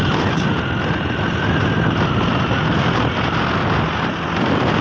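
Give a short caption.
Motorcycle engine running on the move, with wind buffeting the microphone.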